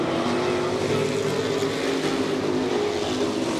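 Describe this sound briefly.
A pack of Super Pro race trucks running together on a short oval track, several engine notes overlapping and rising and falling slightly in pitch.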